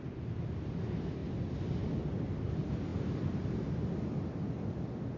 Oceano, estuario do Douro, Porto, Portugal Mapa Sonoro do Rio Douro Atlantic Ocean, Douros estuary, Portugal Douro River Sound Map